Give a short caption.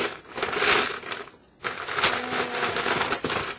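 Rummaging through a box of loose plastic Mega Bloks pieces.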